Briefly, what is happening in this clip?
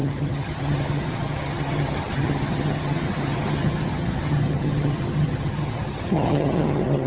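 Thunderstorm: steady rain with thunder rumbling again and again, about five rolls.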